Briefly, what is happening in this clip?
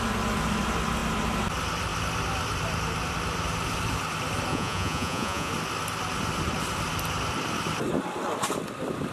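Engine of a hydraulic rescue-tool power unit running steadily.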